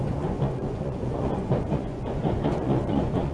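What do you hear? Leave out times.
Running noise of a train heard from inside the carriage: a steady low rumble of wheels on rail, with irregular clicks and clacks over rail joints and points.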